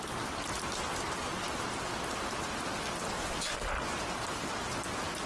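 Steady rain falling: an even hiss with scattered ticks of drops. About three and a half seconds in there is one brief, louder swell.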